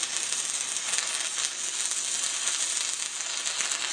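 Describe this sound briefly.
6010 stick electrode arc welding a downhill hot pass on steel pipe: a steady, dense crackle and sizzle of the arc with many fine pops.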